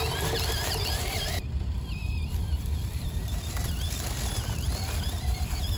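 Axial SCX24 1/24-scale RC crawler's small electric motor and gears whining, the high pitch wavering up and down with the throttle, over a rustle of tyres crawling through dry leaves. The sound drops suddenly about one and a half seconds in.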